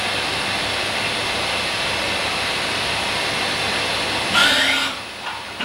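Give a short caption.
Riello VFX 300 rotary transfer machine machining a brake master cylinder body: a steady hiss of cutting and coolant spray.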